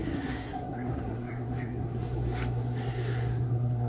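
Steady low electrical hum with a faint higher steady tone, the store's room tone, growing slightly louder toward the end, with a few faint soft knocks.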